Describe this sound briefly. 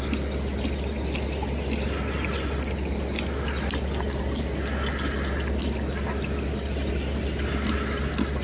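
Small solar-pump water fountain running: water spurting from a straw spout and splashing and trickling onto a plastic plate, with scattered drips and a steady low hum underneath.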